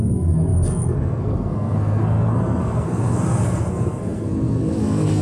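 Cabin noise of a moving Yutong ZK6890HGQ city bus: the Yuchai YC4G200-50 engine and tyre and road noise running steadily, heard from a passenger seat. A brief thin high whine sounds about half a second in, and the engine note rises near the end.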